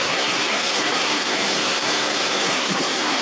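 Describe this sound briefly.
Steady, even hiss of outdoor background noise.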